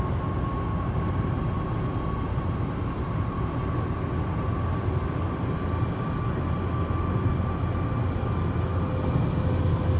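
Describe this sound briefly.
Steady highway driving noise heard from inside a moving car's cabin: a continuous low rumble of engine and tyres, with a thin steady whine that creeps slightly higher in pitch.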